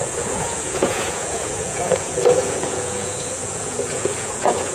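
Soft tennis rally: the soft rubber ball is struck by rackets, making sharp hollow pops about every one to two seconds, the loudest about halfway in. Under it runs a steady high drone of insects.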